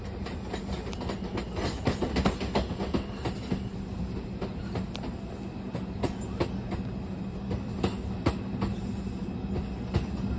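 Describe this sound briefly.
R142 subway train entering the station on elevated track: a steady rumble of steel wheels with quick clacking over the rail joints, plus the train's propulsion noise.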